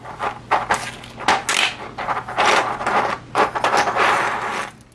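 Segments of a printed plastic flexi phoenix clicking and rattling as it is peeled by hand off a flexible build plate, with irregular clicks and scraping rustles.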